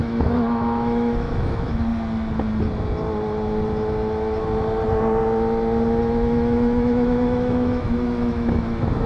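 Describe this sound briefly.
Motorcycle engine running while riding, over a steady rush of noise.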